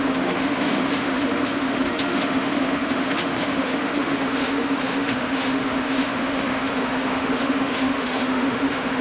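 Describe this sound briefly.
Straw fire burning under a wire-mesh grill of roasting hagfish.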